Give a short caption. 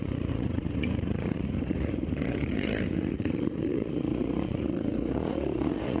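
KTM 525 single-cylinder four-stroke motorcycle engine under race load, close to the handlebar-mounted camera. It revs up and drops back repeatedly through gear changes and corners.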